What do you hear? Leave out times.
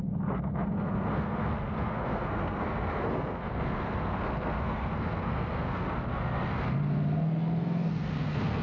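Car driving, its engine running under a steady rush of road and wind noise.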